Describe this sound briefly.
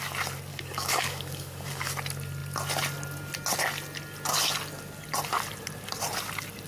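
Hand squelching and slapping raw chicken pieces in a wet spice marinade inside a steel kadai, in short irregular strokes.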